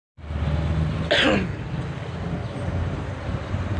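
A man's single short cough about one and a half seconds in, over a steady low rumble of street noise.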